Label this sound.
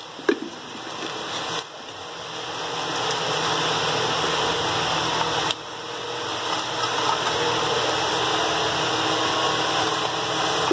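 pressure cooker lid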